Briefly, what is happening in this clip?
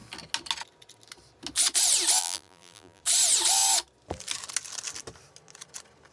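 Workshop handling of a CNC router frame: irregular clatter, knocks and scraping of aluminium extrusions, plates and an MDF board.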